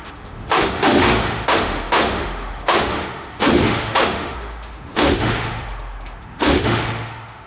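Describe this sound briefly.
Draco AK-pattern pistol in 7.62×39 mm fired one shot at a time for slow, aimed fire.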